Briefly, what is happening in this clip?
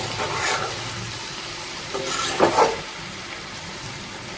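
Pumpkin and potato pieces frying with spices in a kadai, sizzling steadily, while a metal spatula stirs and scrapes through them with a few louder scrapes along the way. This is the sauté (kosha) stage, with the spices being fried into the vegetables.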